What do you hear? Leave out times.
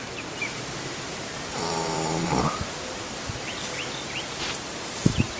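A horse, lying flat asleep, snoring.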